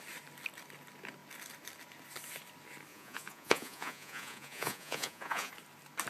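Irregular light clicks and crinkly rustling from handling and from fingers tapping an iPad's on-screen keyboard, with the loudest click about three and a half seconds in.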